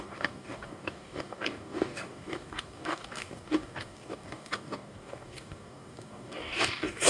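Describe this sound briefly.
A person chewing and biting food close to the microphone: a steady run of small crunches.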